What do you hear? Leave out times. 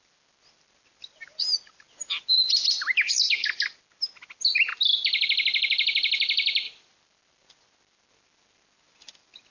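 A songbird singing in three bursts of quick chirps and whistles.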